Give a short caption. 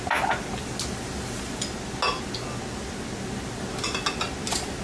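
Scattered sharp clinks and knocks of kitchenware against a glass blender jar as milk and scoops of ice cream go in.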